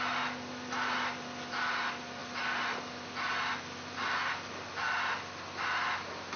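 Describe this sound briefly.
Heavy diesel construction machinery running steadily.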